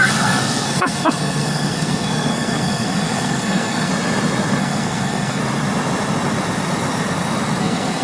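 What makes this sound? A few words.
vehicle engine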